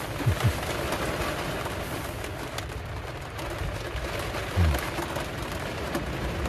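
Rain tapping steadily on the roof of a camper van, heard from inside. Two short, low, falling hums come through, about half a second in and about four and a half seconds in.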